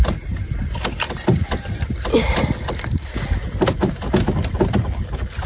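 Spinning reel being cranked in against a hooked fish: quiet, irregular clicks and small knocks of the reel and rod handling over a low rumble.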